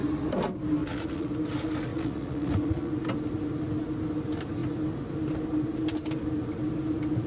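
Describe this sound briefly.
A steady, even-pitched mechanical hum, like a motor running.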